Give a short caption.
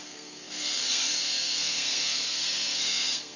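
Pedestal buffing machine's wheel spinning with a loud hiss as a small metal shower fitting is pressed against it for polishing.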